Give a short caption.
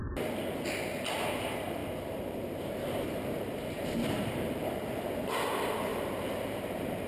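Ice hockey play: skate blades scraping the ice and the clack of sticks and puck, with several sharp knocks spread through, over a steady rink hum.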